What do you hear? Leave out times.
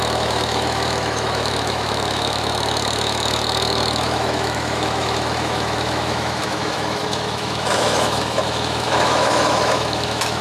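Antique tractor engine running steadily under work.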